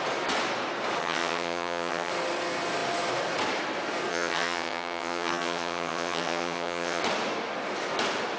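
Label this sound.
forging hammer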